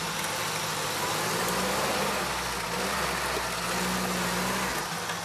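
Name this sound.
car engine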